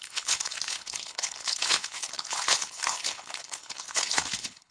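Foil wrapper of a trading-card booster pack being torn open and crinkled by hand: a dense, irregular crackle that stops near the end.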